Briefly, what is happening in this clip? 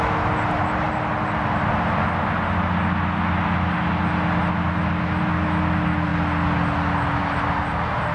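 Radio-controlled foam model airplane flying overhead: a steady motor-and-propeller drone whose pitch slowly falls, over a constant hiss.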